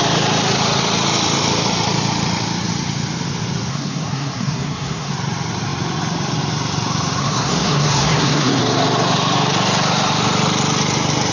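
Motor vehicles passing by on a nearby road: a low engine hum and road noise swell and fade at the start, then a second vehicle swells and fades again about eight and a half seconds in.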